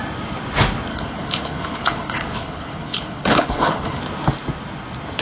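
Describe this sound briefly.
Scattered clicks and taps of the massage gun's housing parts being handled and fitted together.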